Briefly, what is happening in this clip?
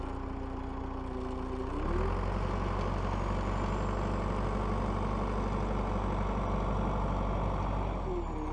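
Perkins 4.236 four-cylinder diesel in a JCB 1400B backhoe running.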